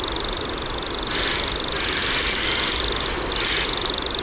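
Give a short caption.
Crickets chirping steadily as a faint outdoor ambience, a fast even pulsing in a high pitch.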